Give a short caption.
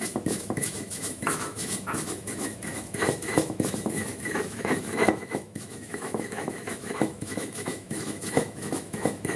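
Stone pestle grinding garlic paste on a flat stone mortar (ulekan and cobek).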